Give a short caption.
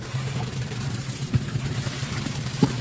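Rubber-gloved hand scrubbing a soapy stainless-steel sink, a steady rubbing and scraping.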